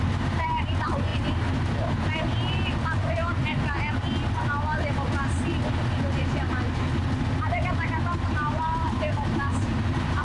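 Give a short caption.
A woman talking over a steady low engine rumble, heard inside the compartment of a military vehicle.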